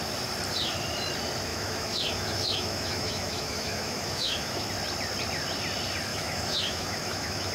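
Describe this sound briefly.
Steady high-pitched drone of an insect chorus.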